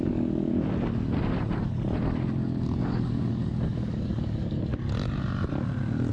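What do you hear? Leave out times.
SSR pit bike's small single-cylinder four-stroke engine running under way, heard from on board. Its pitch rises and falls repeatedly as the throttle is opened and eased.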